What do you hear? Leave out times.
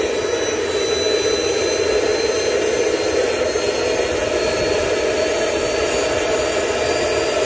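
Kingtech K180 gas turbine jet engine (18 kg thrust) running: a loud, steady rush with a high turbine whine that climbs slowly in pitch throughout as the engine speeds up.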